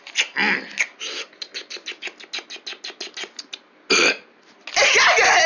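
A person making quick gulping clicks with the mouth, about seven a second for some three seconds, as if drinking water. A short sound follows about four seconds in, then one long, loud burp in the last second.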